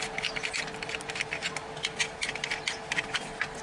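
Irregular light clicks and taps, several a second, from hands handling an aluminium awning arm and its plastic screw knob. A faint steady hum runs underneath.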